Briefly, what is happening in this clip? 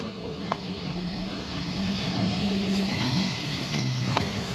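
An engine running, its low hum stepping up and down in pitch, with three sharp clicks during it.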